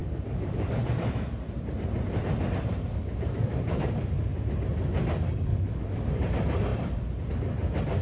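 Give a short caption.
Double-stack intermodal freight train's well cars rolling past close by: a steady rumble of steel wheels on rail, with a repeated clickety-clack as the wheel sets cross rail joints.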